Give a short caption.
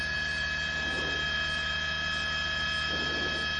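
Steady low electrical hum with several faint, steady high tones over it.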